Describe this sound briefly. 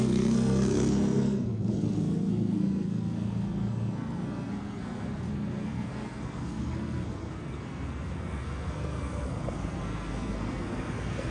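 A motor vehicle passing on the street.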